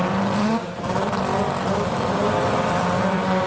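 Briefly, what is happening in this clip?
Two drag-racing cars at the starting line, engines revving with a rapid string of pops.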